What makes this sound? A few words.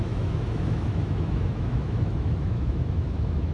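car wash dryer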